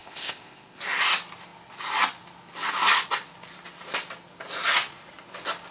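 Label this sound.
knife cutting paper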